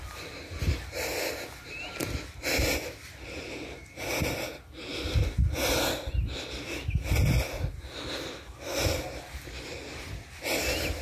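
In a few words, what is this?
footsteps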